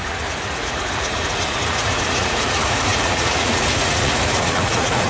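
Peppercorn A1 Pacific steam locomotive 60163 Tornado approaching at speed with its train, growing steadily louder, with a fast, even beat running through it.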